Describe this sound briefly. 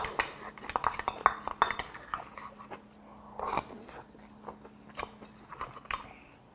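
Close-miked chewing and smacking of braised pork back ribs with kimchi and rice. A wooden spoon clinks and scrapes against a small stainless steel rice bowl.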